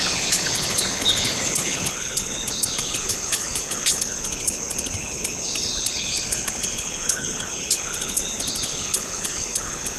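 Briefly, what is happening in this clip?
Steady high-pitched insect trill, like crickets.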